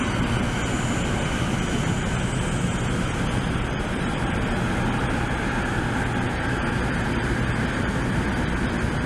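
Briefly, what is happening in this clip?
Taiwan High Speed Rail 700T trainset heard from inside a passenger car while running at speed through a tunnel: a loud, steady rumble of wheels and running gear, with a faint whine that drifts in pitch above it.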